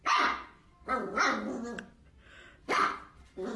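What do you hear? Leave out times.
A puppy barking at its own reflection in a mirror.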